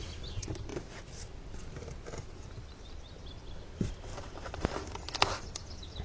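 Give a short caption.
Packaging being handled: plastic bags crinkling, cardboard flaps and a foam insert rustling, with scattered light clicks and knocks as parts are lifted out of the box.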